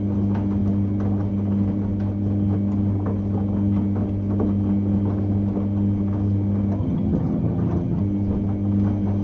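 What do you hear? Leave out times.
Samsung front-loading washing machine in the main wash of a Cottons 30 Intensive cycle: the drum turns with a steady motor hum while the wet laundry tumbles in water with a continuous uneven patter and knocking.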